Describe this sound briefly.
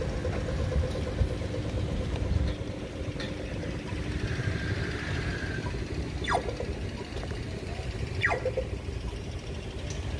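Pedestrian crossing signal beeping rapidly at one steady pitch while the green man shows.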